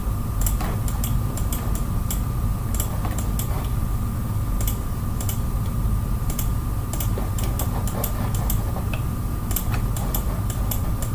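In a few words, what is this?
computer mouse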